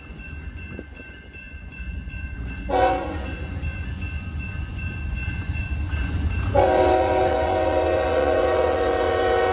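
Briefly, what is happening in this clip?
Union Pacific diesel locomotive's multi-tone air horn sounding for a grade crossing.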